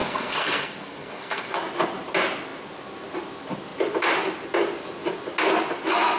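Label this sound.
tail light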